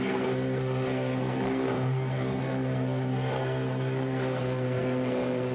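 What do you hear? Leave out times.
Small outboard kicker motor running at a steady speed, driving a drum pontoon boat, with water rushing along the hull.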